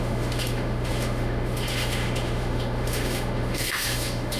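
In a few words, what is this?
aquarium water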